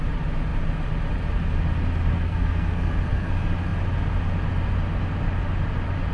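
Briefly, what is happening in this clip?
Wartburg 1.3's four-cylinder engine droning steadily under tyre and wind noise, heard from inside the cabin at motorway speed.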